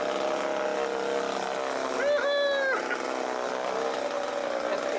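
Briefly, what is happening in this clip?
Two-stroke chainsaw cutting through tree branches.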